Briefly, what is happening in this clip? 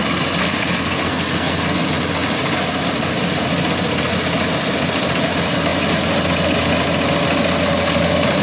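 Kubota DC-105X combine harvester's diesel engine and threshing machinery running steadily while cutting rice, growing louder as the machine comes closer.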